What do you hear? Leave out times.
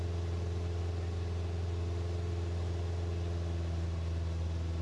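Single-engine floatplane's engine and propeller droning steadily in cruise flight, heard inside the cabin.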